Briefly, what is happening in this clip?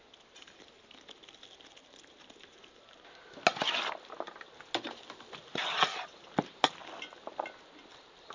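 Farmyard poultry calling: several loud bursts of calls from domestic waterfowl among chickens and a turkey, with softer calls that glide in pitch in between.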